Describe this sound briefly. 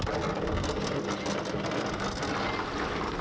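Volvo excavator's diesel engine running steadily beside the hiker.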